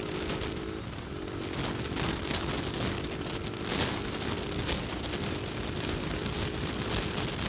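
Motorcycle engine running steadily at speed, with heavy wind rushing over the camera's microphone. The engine's tone breaks off briefly about half a second in, then carries on.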